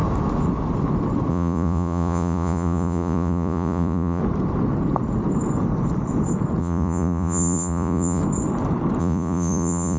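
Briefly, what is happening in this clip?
Wind rushing over the camera microphone while riding along a paved road: a loud, steady, low rumbling noise.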